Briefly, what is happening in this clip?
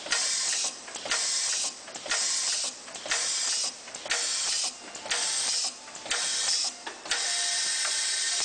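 Plastic diaper bag making machine running in its feed-and-seal cycle.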